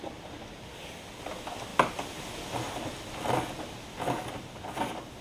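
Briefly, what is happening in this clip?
Socket and 1/4-inch breaker bar working the seat-frame bolts of a Honda Ruckus scooter.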